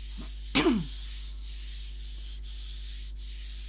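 A palm rubbing and smoothing a sheet of card pressed onto a gel plate, a steady dry rubbing hiss, to transfer the print. One short falling squeak about a second in is the loudest moment.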